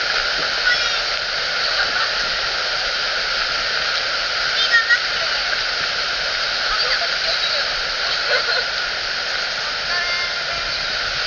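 A river running steadily beside the path: a constant, even rush of flowing water.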